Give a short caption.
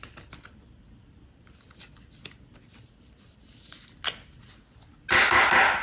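A trading card being handled and slid into a plastic penny sleeve and top loader. Faint clicks and light handling.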